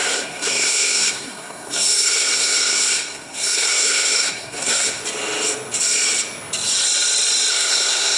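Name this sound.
wood lathe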